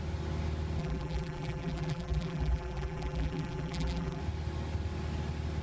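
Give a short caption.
Cessna 172M's four-cylinder Lycoming O-320 engine and propeller running steadily in cruise flight, a loud, even low drone heard from inside the cabin.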